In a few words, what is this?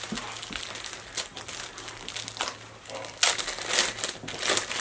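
packaging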